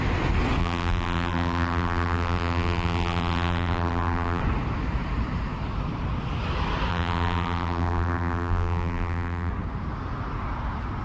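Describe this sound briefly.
Wind blowing over the microphone.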